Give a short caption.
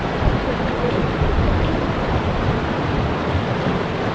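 Fast snow-fed mountain river, the Baspa, rushing over rocks: a steady rush of water noise.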